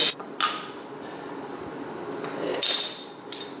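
A small aluminum bronze skull casting being knocked out of its graphite mold onto fire brick: a few sharp knocks and clinks, the loudest a ringing metallic clink about three seconds in.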